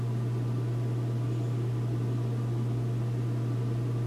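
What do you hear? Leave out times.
Steady low hum with a faint hiss under it, unchanging throughout: constant background noise, with no other sound standing out.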